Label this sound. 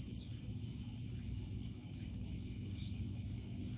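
insects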